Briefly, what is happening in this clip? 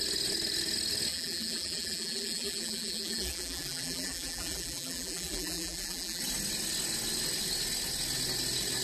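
Model single-cylinder Stirling hot-air engine running steadily, belt-driving a small DC generator, with a steady high-pitched squeal over the mechanism's running noise.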